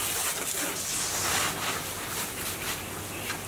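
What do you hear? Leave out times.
Water from a garden hose spray nozzle hitting a personal watercraft's hull, a fluctuating hiss and spatter as the salt is rinsed off.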